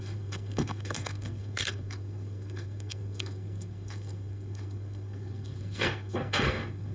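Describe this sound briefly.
Thin laser-cut plywood puzzle pieces being snapped out of their sheet and handled.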